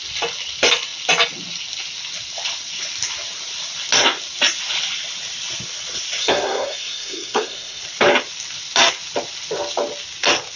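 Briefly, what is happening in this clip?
Chopped onions and tomatoes sizzling gently in a non-stick frying pan while a metal spoon stirs them, with irregular sharp clicks and scrapes of the spoon against the pan.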